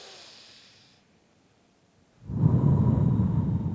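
A person's breathing into a microphone during a guided deep-breathing exercise: a faint breath in for about a second, a pause, then a long, loud breath out starting about two and a half seconds in, heard as low wind noise on the microphone.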